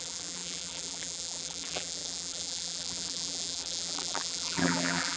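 Rainforest ambience: a steady high-pitched drone of insects. About four and a half seconds in there is a soft bump, and then a rapid, broken animal call joins in.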